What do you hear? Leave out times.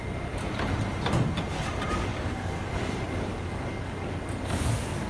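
R68A subway train standing at the platform, its equipment giving a steady low rumble.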